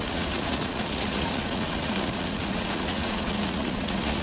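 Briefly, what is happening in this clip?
Heavy rain on a Mazda RX-8's roof and windscreen and its tyres on the waterlogged road, heard from inside the cabin, a loud, steady rush. Under it the car's rotary engine hums at a steady pitch that fades in and out several times.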